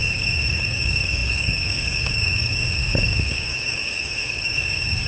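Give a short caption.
Steady high-pitched insect drone from crickets or cicadas, unchanging throughout.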